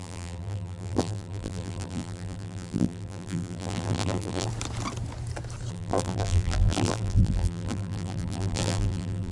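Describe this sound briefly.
Fiskars short-handled splitting axe chopping and splitting cedar rounds.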